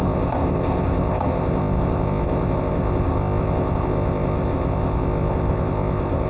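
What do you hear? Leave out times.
Steady road and engine noise inside a moving car, as picked up by a dashcam.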